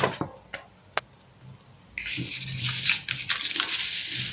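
A sheet of paper being slid under a rolled-paper frame: a few light taps in the first second or so, then a steady papery rustle of paper rubbing against paper from about two seconds in.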